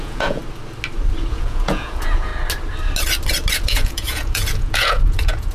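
Metal spoon scraping and clinking against the inside of an earthenware mortar, stirring a wet mixture in quick repeated strokes.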